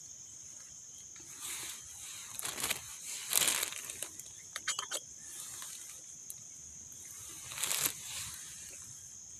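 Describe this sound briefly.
Hands tending a small wood cooking fire: intermittent rustling and crinkling with a few sharp clicks and snaps, over a steady high-pitched hiss.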